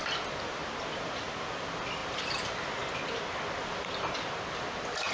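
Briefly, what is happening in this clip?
Water poured from a glass into a wide nonstick frying pan, splashing in short pours.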